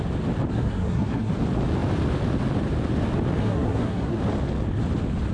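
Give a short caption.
Wind blowing over the microphone of a GoPro action camera on a moving car, a steady rumble with no breaks, mixed with tyre and road noise.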